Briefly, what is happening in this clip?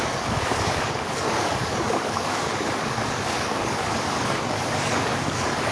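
Fountain water splashing steadily as the jets fall and water spills over the basin's rim into the pool.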